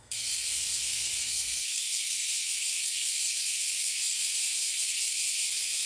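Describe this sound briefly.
Bear cicadas (kuma-zemi) singing.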